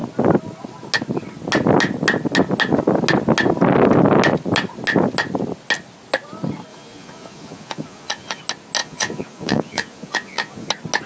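A machete blade chopping a thin wooden stick against a log: a run of sharp chops, two to three a second, with a scraping stretch about three and a half seconds in. A short lull follows, then a second run of quicker chops.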